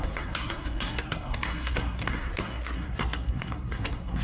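Kittens eating from a plastic plate, close up: irregular wet chewing clicks and smacks, several a second. A steady low rumble runs underneath.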